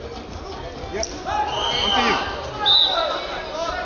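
Raised voices shouting from around the mat, then a short, sharp referee's whistle blast about three seconds in that restarts the wrestling bout.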